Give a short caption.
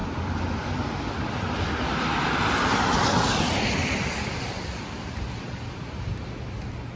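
A car driving past on a wet city street.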